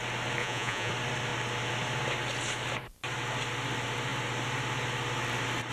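Steady hiss with a low hum from an old VHS tape recording, broken by a brief dropout about three seconds in.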